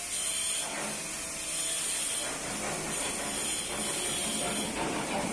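Hand-tool work at a building site: repeated scraping strokes with a hissy edge, about one every second and a half.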